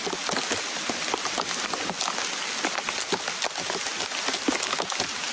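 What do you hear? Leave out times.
Heavy rain falling steadily on forest foliage: a dense hiss with close drops pattering.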